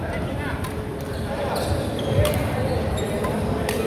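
Sports-hall badminton sounds: sneakers squeaking on a wooden court, several sharp racket-on-shuttlecock hits from nearby courts, and voices in the background.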